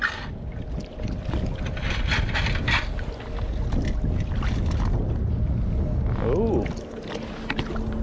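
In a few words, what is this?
metal detector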